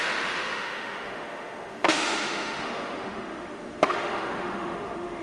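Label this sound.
knocks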